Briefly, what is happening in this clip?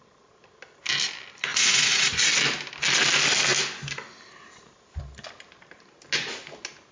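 Polished tumbled stones clicking and clattering against one another as hands sift through a pile of them, in two spells with a quiet pause between.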